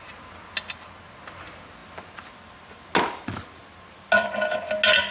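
Small clicks, a single sharp knock about three seconds in, then a quick run of ringing metal clanks and clinks near the end, as the steel crankshaft installer tool is handled and fitted against the scooter engine's crankcase.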